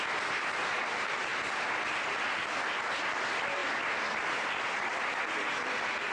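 Audience in a theatre hall applauding steadily.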